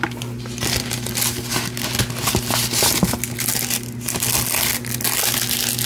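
Cellophane coin wrapper and paper envelope crinkling in the hands as a coin is slid out of its original blue Mint envelope: irregular small crackles and rustles, with a sharp crackle about two seconds in and the loudest rustling around five.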